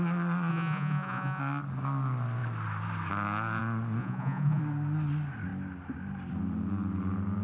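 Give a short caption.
Small hatchback rally cars driven hard through tight corners, their engines revving up and dropping back again and again as they change gear and brake, with tyres squealing through the turns.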